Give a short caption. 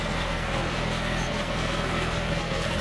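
Engine of the tour wagon's tow vehicle running steadily at a low, even hum, with no change in speed.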